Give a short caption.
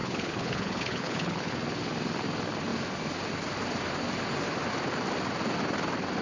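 Helicopters running on a ship's flight deck: steady turbine whine over a low rotor drone.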